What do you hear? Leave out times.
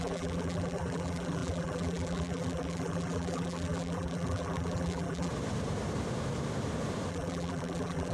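A mountain river in spate pouring over a rock ledge as a waterfall of white water: loud, steady rushing water.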